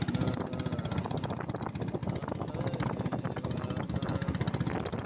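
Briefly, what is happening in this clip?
Engine of a small open fishing boat running steadily under way at speed, a fast, even chugging pulse.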